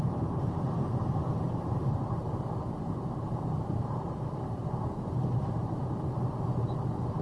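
Steady road and engine rumble heard from inside a car cruising at about 56 mph, with no sudden sounds.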